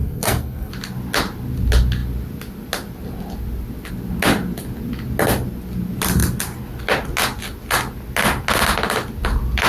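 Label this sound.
high heels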